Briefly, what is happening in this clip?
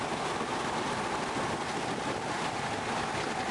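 Sugar mill cane-preparation machinery running: the cane carrier and rotating cane knives make a loud, steady mechanical noise with a constant hum.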